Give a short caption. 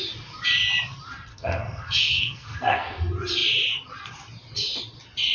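Emu chicks peeping.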